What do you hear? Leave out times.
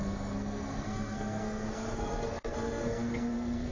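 BMW E30 race car's engine heard from inside the stripped cabin at racing speed, over a steady rush of road and wind noise.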